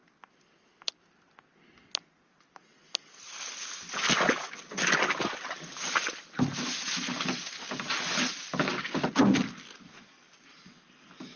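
Liquid sloshing and glugging as it is poured from a plastic jug into a steel bait barrel, in rough, uneven gushes with low thuds. It starts about three and a half seconds in and fades near the end. Before it come a few sharp, separate clicks.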